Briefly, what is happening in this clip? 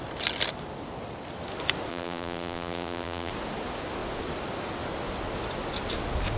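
Dry onion skin crackling and tearing as an onion is peeled by hand and trimmed with a small knife: scattered sharp clicks.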